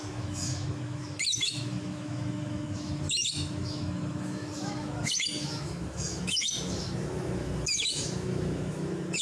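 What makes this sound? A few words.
lovebird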